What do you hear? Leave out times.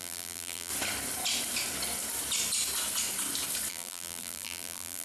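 Steady rain falling as an even, unbroken hiss of water.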